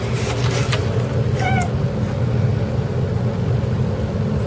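Turkish Van cat giving one short, wavering chirp about one and a half seconds in, a cat chirping at something it has spotted outside. A steady low hum runs underneath.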